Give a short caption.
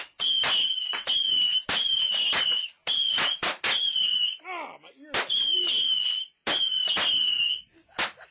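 Fireworks going off in a small wooden room. First comes a quick string of firecracker bangs.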